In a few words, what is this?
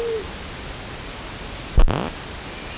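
animal call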